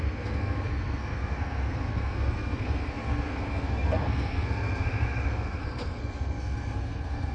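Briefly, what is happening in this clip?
Moving train running on the rails: a steady low rumble.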